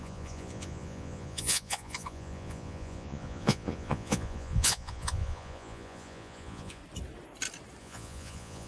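Scattered clicks and clinks of drink cans, plastic cups and cutlery on a table, with a soda can being opened about one and a half seconds in.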